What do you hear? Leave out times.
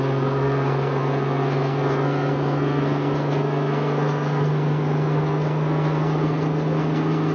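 Straight-piped Detroit Diesel 6V92 two-stroke V6 in a 1966 fire truck, running steadily at highway cruise, heard from inside the cab.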